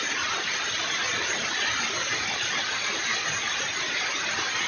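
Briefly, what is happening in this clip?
Water rushing steadily down a concrete river spillway.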